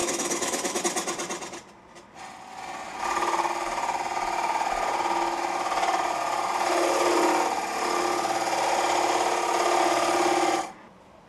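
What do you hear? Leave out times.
A gouge cutting the outside of a spinning Russian olive bowl on a Laguna Revo 12/16 wood lathe, with a rapid, rasping chatter.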